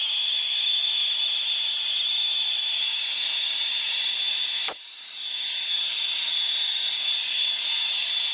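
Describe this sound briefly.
Brazing torch flame hissing steadily against a copper refrigerant-line joint.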